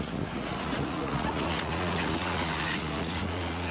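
A steady low engine hum sets in about one and a half seconds in, over a continuous rushing noise.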